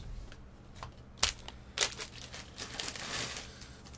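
Plastic crinkling from trading cards in plastic sleeves being handled: a few short, sharp rustles in the first two seconds, then a longer crinkle past the middle.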